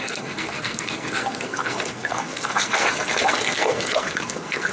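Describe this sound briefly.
Water splashing and sloshing as a dog paddles in a shallow plastic kiddie pool, over the steady trickle of a garden hose running into the water.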